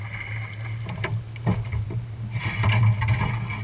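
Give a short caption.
A hooked fish thrashing and splashing at the surface beside the boat while being brought in and netted, with sharp knocks and splashes.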